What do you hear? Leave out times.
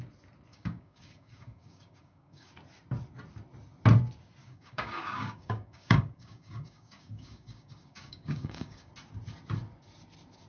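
Bristle brush scrubbing a greasy electric motor part in a shallow aluminium tray of liquid, with irregular knocks and clunks as the metal part is turned and bumped against the tray.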